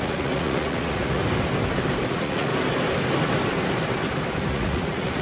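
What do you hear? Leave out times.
Steady heavy rain.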